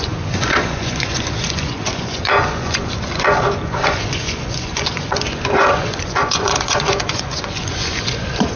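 Scattered light clicks and taps of hand-tool work, with a quicker run of clicks about six seconds in, as a wrench puts a 10 mm bolt back in on a compact tractor's fuel filter mount.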